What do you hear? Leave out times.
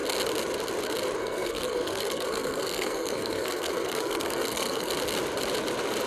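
Steady rush of wind on the microphone and tyre noise from a road bicycle racing at about 30 mph, with a fine rattle of small clicks throughout.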